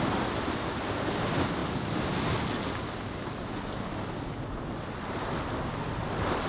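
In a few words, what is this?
boat engine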